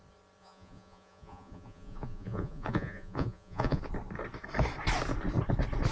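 Handling noise from the recording device's microphone: a faint steady hum, then from about one and a half seconds in, irregular loud knocks and rubbing as the device is gripped and moved.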